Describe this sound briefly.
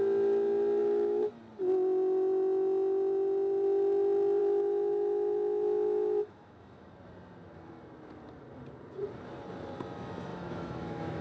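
2019 Mazda MX-5 RF's 2.0-litre four-cylinder engine at full throttle, heard from inside the cabin.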